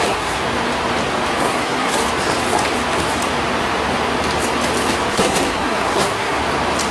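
Pocketknife blade cutting and scraping through packing tape on a cardboard box: a few short clicks and scratches, the clearest about two and a half, five and five and a half seconds in, over a steady background hiss.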